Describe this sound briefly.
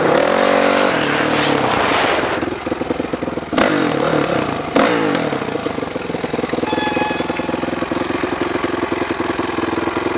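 Dirt bike engine revving up and down as the bike is ridden, its pitch rising and falling through the throttle and gear changes.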